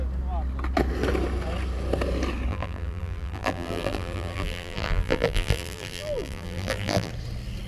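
Skateboard wheels rolling over a concrete bowl with a steady low rumble that stops about four and a half seconds in, broken by several sharp clacks of the board, the loudest a little past halfway.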